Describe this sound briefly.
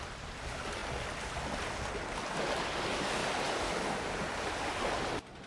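Sea water splashing and churning against a wooden fishing boat's hull as a hooked tiger shark thrashes alongside.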